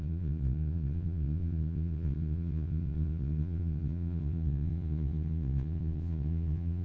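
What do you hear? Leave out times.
Boeing 777-300ER's GE90-115B engines and airflow heard as a steady low rumble inside the passenger cabin in the climb after takeoff, with a few faint steady tones above it.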